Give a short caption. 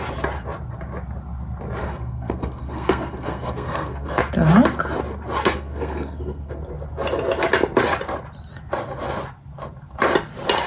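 Small irregular clicks, taps and rubbing of metal jewellery findings, chain and beads being handled as a bead is fitted onto an extender chain.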